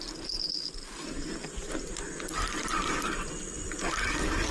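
Insects chirring with a steady high buzz, fading after the first second, with scattered faint clicks; about four seconds in a louder noise with a faint whine sets in.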